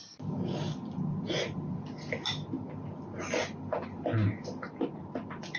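Eating sounds from a ceramic bowl: chopsticks clicking against the bowl among close chewing and slurping noises, with a dull knock about four seconds in.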